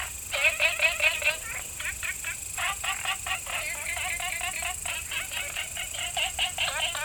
青蛙阿婆家, Taomi Ln., Puli Township - Frogs and Insects called
Frogs chirping, Insects called, Small ecological pool
Nantou County, Puli Township, 桃米巷11-3號, 3 September 2015